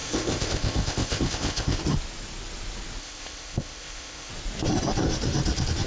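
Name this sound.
stylus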